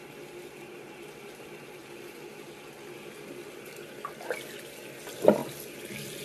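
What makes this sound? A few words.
running water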